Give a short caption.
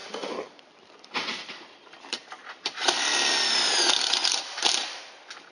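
DeWalt cordless impact driver running self-tapping bolts into a metal solar-panel mounting rail to join two rail sections.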